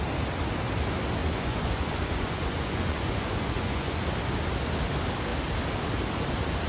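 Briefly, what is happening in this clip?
Waterfall rushing: a steady, unbroken wash of falling water.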